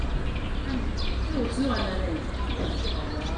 太麻里鄉大溪國小, Taitung County - Near primary school
Village main street, Bird cry, traffic sound, Near primary school, Construction sound
Taitung County, Taimali Township, 大溪土板產業道路